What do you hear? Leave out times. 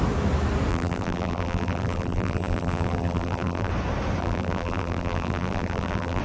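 Steady city traffic noise, an even rumble with no distinct events.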